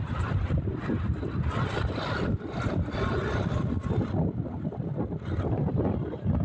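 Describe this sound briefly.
Wind buffeting the microphone on a moving motorcycle, gusting unevenly, over the low running noise of the bike and its tyres on the road.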